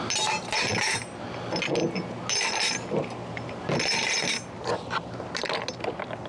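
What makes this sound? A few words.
glass bottles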